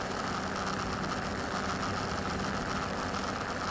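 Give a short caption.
Electric motors and propellers of a multirotor drone, picked up by its on-board camera: a loud, steady whine and buzz as it climbs.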